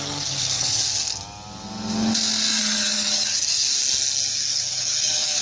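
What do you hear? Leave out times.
Kazumi SUM 328 two-stroke brush cutter running at high revs, its blade grinding and scraping on concrete and throwing sparks.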